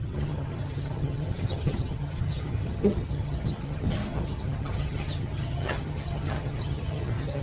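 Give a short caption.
Birds chirping in the background over the light scraping of a carrot being shredded into strips with a hand shredder.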